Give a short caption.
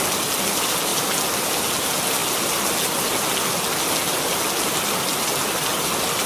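Steady rain, an even hiss that keeps the same strength throughout.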